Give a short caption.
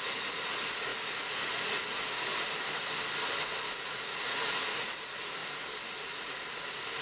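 Train running steadily along the track: a continuous rushing noise with a steady whine on top.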